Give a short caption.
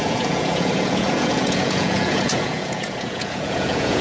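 A vehicle engine running steadily.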